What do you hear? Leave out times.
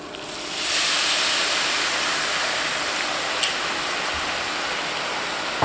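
Brandy poured into a hot cast-iron skillet of butter, peppercorns and capers.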